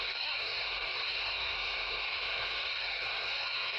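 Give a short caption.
Shortwave static from a Tecsun portable radio's speaker tuned to 9580 kHz, a steady even hiss with no programme audio, because Radio Australia's transmitter is off the air on that frequency.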